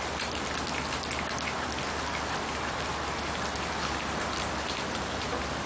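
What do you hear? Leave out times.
Small dog chewing a raw meaty bone: scattered sharp clicks and crunches of teeth on bone, irregular, over a steady hiss.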